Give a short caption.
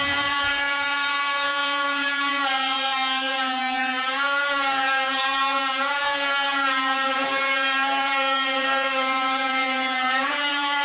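Oscillating multi-tool with a bimetal blade plunge-cutting through sheet vinyl and the quarter-inch underlayment beneath it: a steady high buzz whose pitch dips and wavers slightly as the blade bites into the floor.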